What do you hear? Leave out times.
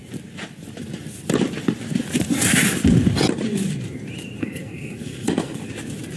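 Tennis ball struck by rackets in a clay-court rally.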